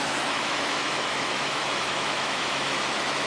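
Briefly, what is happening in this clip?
Cabin noise of a Cessna 152 in flight: its four-cylinder Lycoming O-235 engine and propeller running steadily with rushing airflow, heard inside the cockpit.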